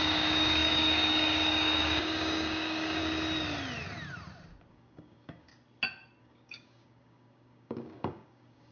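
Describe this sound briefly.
Electric hand mixer starting up, its whine rising quickly to a steady pitch as the beaters whip eggs and sugar in a glass bowl over hot water.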